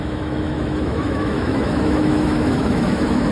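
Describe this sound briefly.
WAP-5 electric locomotive and its passenger coaches passing close by: a steady rumble of wheels on the track with a low hum, growing louder as the coaches go past.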